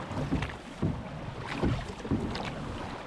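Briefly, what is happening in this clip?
A canoe and its paddles breaking through thin lake ice: a series of irregular sharp cracks and knocks over a crunching, scraping hiss as the ice gives way.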